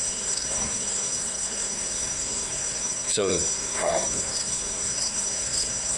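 Crickets chirping in a steady chorus: a continuous high trill with short repeated chirps over it. Two brief falling voice sounds break in a little past halfway.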